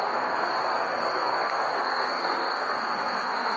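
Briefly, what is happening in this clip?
Outdoor background: a continuous high, steady insect trill over an even hiss.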